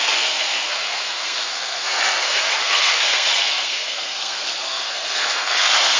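Small waves breaking and washing up a pebbly shore, surging three times.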